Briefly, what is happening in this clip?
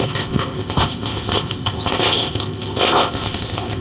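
Thin clear plastic wrapping crinkling and tearing in irregular crackles as it is handled and peeled off laser-cut plywood kit sheets.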